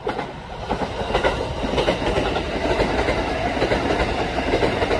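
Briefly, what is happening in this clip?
Kintetsu electric trains passing at speed, wheels clattering over the rail joints (clickety-clack). There are two passes.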